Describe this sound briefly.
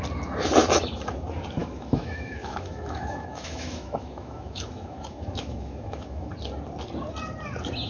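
Close eating sounds: wet chewing, lip smacks and mouth clicks while roast chicken is torn and eaten by hand.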